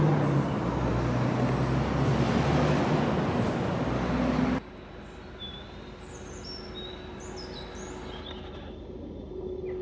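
A train running past close by: a loud, steady rumble of wheels on rail with a thin high whine that dips and rises, cutting off abruptly about four and a half seconds in. Then a quiet scene of birds chirping over a faint steady hum.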